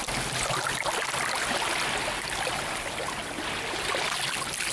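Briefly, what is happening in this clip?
Water splashing and trickling in short, irregular bursts.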